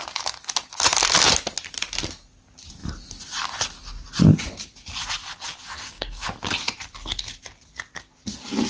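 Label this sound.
card pack wrapper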